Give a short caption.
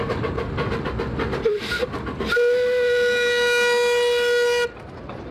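Small narrow-gauge steam locomotive working along with its train, with a continuous exhaust and running noise.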